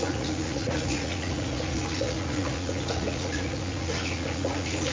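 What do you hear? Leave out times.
Steady low hum of a cold-water marine aquarium's running equipment.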